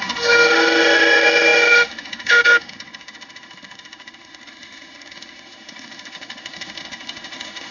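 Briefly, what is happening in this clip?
Godshall H10 2-8-0 miniature live-steam locomotive pulling a train, running with a fast, even beat that grows louder as it approaches.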